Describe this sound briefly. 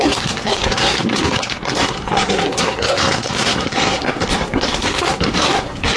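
Quick footsteps crunching on a loose gravel trail as several people hurry along, with a couple of brief vocal sounds.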